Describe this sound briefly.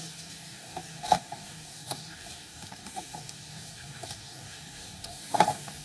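Hands handling parts in an engine bay: scattered clicks, taps and knocks of plastic and metal parts being moved and fitted.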